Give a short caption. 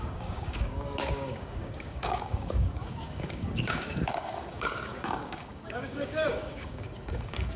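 Pickleball paddles hitting a plastic ball, sharp pops at irregular intervals, with voices talking in the background.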